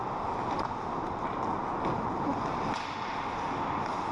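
Ice hockey rink sound: skates scraping and carving on the ice over a steady rink noise, with a few sharp clacks of sticks and puck.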